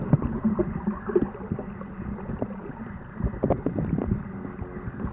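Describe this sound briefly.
Muffled water sloshing and gurgling against a camera's waterproof housing as it moves underwater and through the surface, with scattered knocks.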